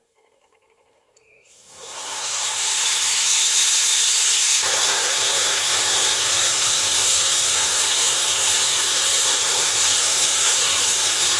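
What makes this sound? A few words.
belt grinder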